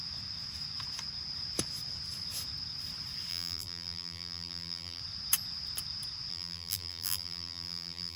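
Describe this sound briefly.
Steady, unbroken high-pitched insect chorus in the forest, with a few sharp clicks scattered through it.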